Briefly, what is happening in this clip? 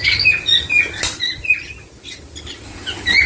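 Caged budgerigars chattering in quick runs of short chirps that come and go, mixed with wing flapping and sharp scratchy clicks.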